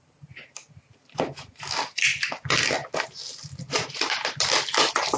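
Plastic wrap and the cardboard of a sealed hockey card box crinkling and tearing as it is opened by hand. The run of irregular crackling rustles starts about a second in.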